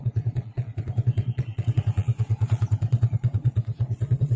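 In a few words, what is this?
motorcycle engine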